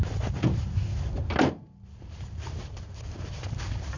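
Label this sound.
handling noise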